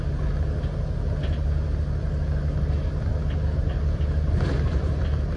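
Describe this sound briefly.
Scania N94UD double-decker bus engine running as the bus drives along, a steady low drone.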